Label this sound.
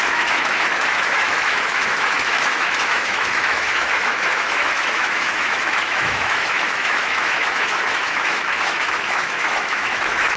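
crowd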